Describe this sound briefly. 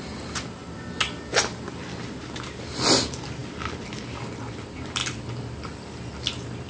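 Close-miked chewing and biting of breaded, fried chicken coxinhas: irregular mouth clicks and smacks, with a few louder ones, over a faint steady hum.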